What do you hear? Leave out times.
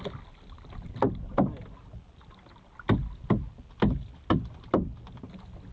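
Knocks and thumps on a small fishing boat, coming in irregular clusters of sharp strikes over a low steady background noise.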